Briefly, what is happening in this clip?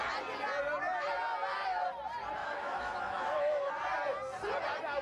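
A crowd of excited boys shouting and yelling together at close range, many young voices overlapping at once.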